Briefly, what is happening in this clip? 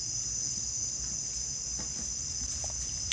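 A steady high-pitched whine or trill, like an insect's, runs without a break.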